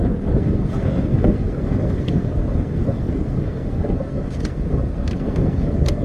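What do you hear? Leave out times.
Wind rumbling on the microphone, with water rushing past the hull of a small sailing boat under way and a few faint clicks.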